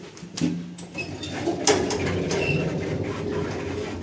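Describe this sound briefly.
Passenger lift's two-panel sliding car doors running along their track.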